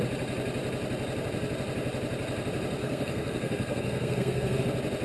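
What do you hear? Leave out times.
Engine of a Wood-Mizer LT15 portable bandsaw mill running steadily without cutting, swelling slightly a few times. A couple of brief knocks stand out.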